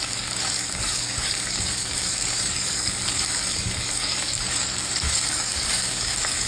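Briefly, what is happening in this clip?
Sliced sausage and diced onion frying in oil in a pan, a steady sizzle, with a silicone spatula stirring them and now and then knocking against the pan.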